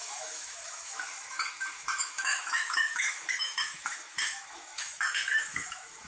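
Metal spatula scraping and clinking against a metal pan as chicken pieces are stirred, over a faint sizzle of frying. The clinks come thick and fast from about one and a half seconds in.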